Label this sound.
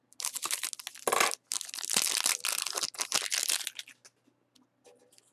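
card pack wrapper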